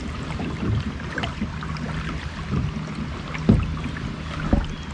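Water gurgling and trickling along the hull of a Hobie Compass kayak as it moves across calm water, with small splashy ticks throughout and two soft low knocks near the end.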